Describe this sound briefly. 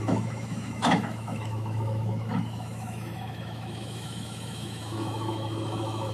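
JCB 3DX backhoe loader's diesel engine running under load as its backhoe digs rocky soil, the engine note swelling several times as the arm works.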